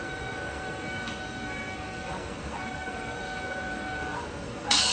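Motion gantry's drive motors whining with steady high tones as the glue dispensing tool traces an epoxy pattern across a silicon sensor, the whine pausing briefly and changing pitch between moves. Near the end a sudden loud hiss cuts in.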